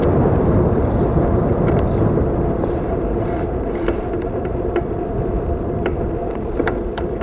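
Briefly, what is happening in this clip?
Bicycle being ridden with a worn-out bottom bracket and a worn rear sprocket and chain, rattling and clicking like a bucket of bolts: irregular sharp knocks over a steady road rumble and hum.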